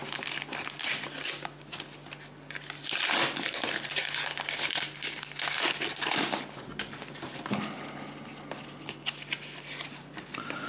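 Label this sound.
foil wrapper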